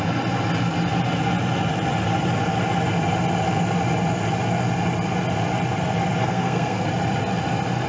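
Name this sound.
gas furnace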